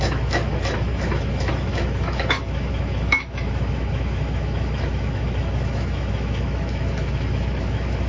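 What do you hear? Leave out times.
Diesel log truck idling steadily underneath runs of rapid metallic clicking from a ratchet strap binder on the log trailer being worked by hand.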